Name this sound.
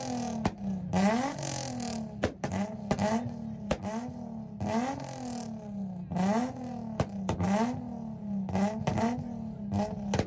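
car engine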